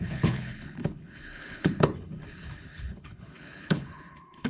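Hand nut driver working a screw on a furnace's sheet-metal panel: scattered sharp metallic clicks and knocks, the loudest about two seconds in and again near four seconds.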